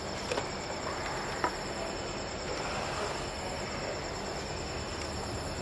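Plastic drink bottles being shuffled around on a wooden table, with a couple of light taps as they are set down, about half a second and a second in, over a steady hiss with a constant high-pitched whine.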